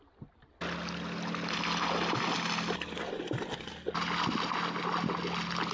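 Water splashing and sloshing close by, starting suddenly about half a second in: a hooked rainbow trout thrashing at the surface beside the raft.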